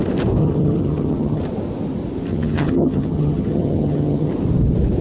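Low, steady rumble of air buffeting a weather-balloon camera payload high in the stratosphere, with a few knocks and creaks from the swaying payload. The strongest knock comes about halfway through.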